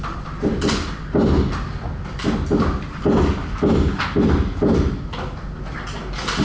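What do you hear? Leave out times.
Building-work noise.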